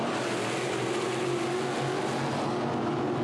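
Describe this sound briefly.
Dirt late model race cars racing in a pack, their V8 engines loud and continuous, the note rising and falling as the cars pass close by.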